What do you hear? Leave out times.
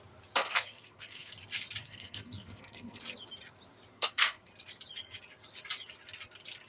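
Hands handling small installation hardware and packaging: irregular clicks, light rattles and rustling.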